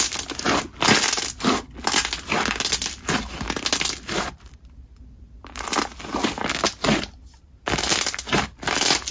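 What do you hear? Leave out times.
Thick clear slime being squished, pressed and stretched by hand, giving dense, irregular bubble pops and crackly clicks, with a couple of brief pauses.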